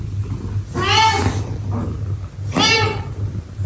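A kitten meowing twice, each meow about half a second long and rising then falling in pitch, about a second and a half apart, while wrestling with another kitten.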